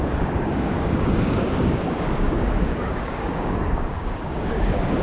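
Ocean surf washing up the beach with wind buffeting the microphone, a steady rushing noise with a heavy low rumble.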